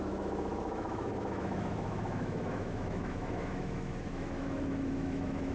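Steady hum of distant road traffic, with an engine tone growing louder near the end.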